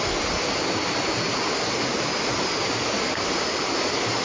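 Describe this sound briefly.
Steady rushing outdoor ambience with no distinct events.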